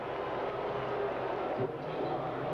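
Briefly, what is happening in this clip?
Stadium crowd noise.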